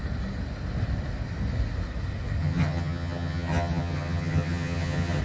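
Diesel multiple unit drawing slowly into the platform, its engines rumbling steadily, with a couple of sharp knocks about two and a half and three and a half seconds in.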